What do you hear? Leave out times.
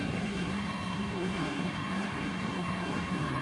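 Helicopter in flight heard from inside the cabin: a steady, loud engine-and-rotor drone with a constant low hum and faint high-pitched whines.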